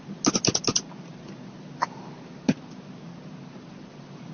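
Computer keyboard keys being typed: a quick run of about five keystrokes just after half a second, then two single key presses a little later, with near silence between.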